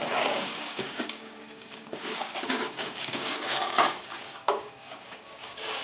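A small cardboard box being handled and opened: cardboard scraping and rustling as the lid flap is pulled back, with small hard items inside clinking and rattling in a run of irregular clicks.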